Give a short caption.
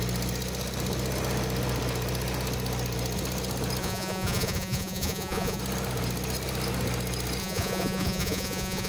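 Farm tractor engine running steadily while pulling a plow, heard close up from the driver's seat.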